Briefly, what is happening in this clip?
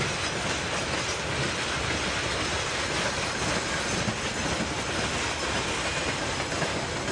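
Freight train wagons rolling steadily past, wheels clicking over rail joints above a continuous rumble and rattle.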